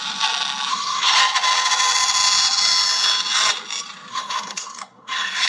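Bandsaw cutting through a small workpiece backed by a sacrificial board, a dense rasping over the machine's steady hum. It dips briefly about five seconds in, then the cut goes on.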